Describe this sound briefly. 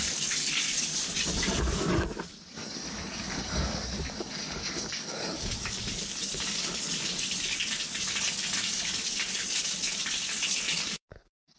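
Water falling and splashing in a loud, steady hiss.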